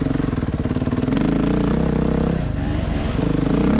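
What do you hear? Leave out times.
Dirt bike engine heard on board, revving up and down hard over a rough climb, with frequent short knocks.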